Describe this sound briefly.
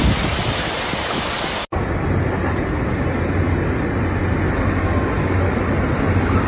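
Fast-flowing floodwater rushing over a kerb in a steady, even rush.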